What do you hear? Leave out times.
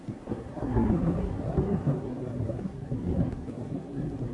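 Thunderstorm: rain falling steadily.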